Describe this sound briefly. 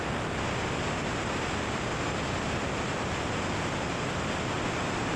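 Steady rushing wind noise, as of airflow over a camera in flight, with no distinct engine note.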